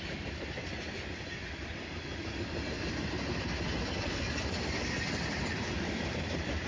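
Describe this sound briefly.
Long freight train of open-top cars rolling past: a steady rumble of wheels with clickety-clack over the rail joints, swelling and easing several times as the cars go by.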